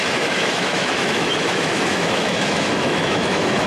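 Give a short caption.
Covered hopper cars of a grain train rolling past at close range, their steel wheels running on the rails in a steady, loud rumble and rattle.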